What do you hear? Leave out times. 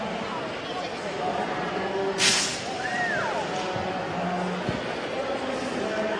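Crowd murmuring.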